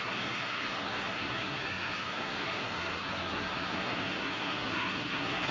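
A pickup truck engine idling steadily: a low, even hum under a steady hiss.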